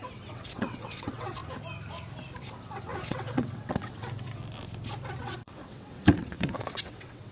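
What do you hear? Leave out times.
Kitchen knife chopping long beans and cucumber on a wooden cutting board.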